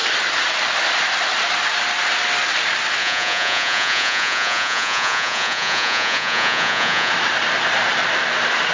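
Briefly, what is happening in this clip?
Electric model steam locomotive and its freight cars running on a toy train layout: a steady rushing and rattling of small wheels and motor on the track.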